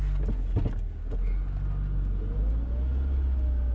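UAZ Bukhanka van engine running, heard from inside the cab, with a few clicks and knocks in the first second as a gear is selected. From about halfway through a faint whine rises and then falls in pitch as the van moves off.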